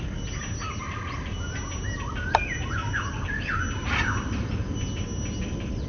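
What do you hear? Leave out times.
Grey heron chicks calling from the nest in short, chattering bursts, in three bouts: hungry young begging to be fed.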